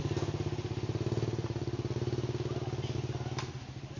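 A small engine idling steadily with a fast, even pulse. It drops in level a little after three and a half seconds, just as a single sharp click sounds.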